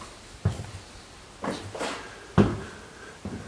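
Footsteps on bare wooden floorboards, about one step a second, with the loudest step near two and a half seconds in.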